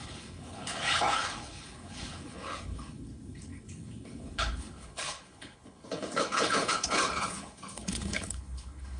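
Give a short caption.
Kitchen handling sounds: dishes and utensils knocking and clinking in scattered sharp clicks.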